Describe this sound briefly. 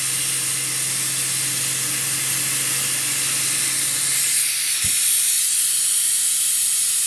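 Compressed air hissing steadily through a brass model twin-cylinder oscillating steam engine run on an air line for testing.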